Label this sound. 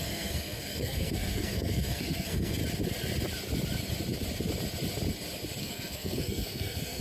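train horn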